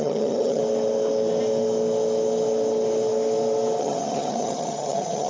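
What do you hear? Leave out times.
2012 New Flyer C40LF compressed-natural-gas city bus heard from inside the cabin while under way: engine and drivetrain running with a steady whine of several tones.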